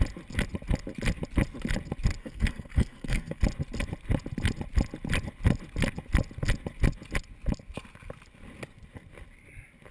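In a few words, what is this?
footsteps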